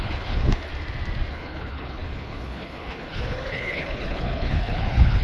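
Wind buffeting the microphone over the low rumble of a moving electric skateboard. About halfway through, a faint whine rises in pitch, fitting the board's motor as it speeds up.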